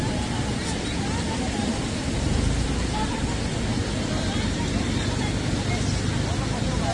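Steady low rushing rumble of a river in flood, with scattered voices of people standing nearby.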